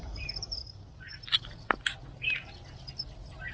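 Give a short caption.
Crickets chirping in short, high, quick pulses over a low rumble.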